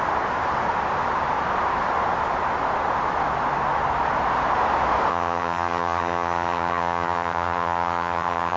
This is the sound of the N11 motorway and the birds in the trees, at the site where a road-protest was once en-camped. You can hear the traffic, the stream has dried up at this place (though it is still burbling away further down the valley). This was once a place where people gathered in 1997 live in and protect the nature reserve from a road-expansion project. Recorded with the EDIROL R09, sat at a picnic bench, listening to dog-walkers leaving in their cars, to the traffic on the main road, and the quietness of the trees themselves.
Co. Wicklow, Ireland